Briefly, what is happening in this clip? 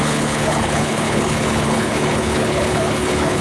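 Outboard motor of a coaching launch running steadily at cruising speed, a continuous engine hum with a constant pitch.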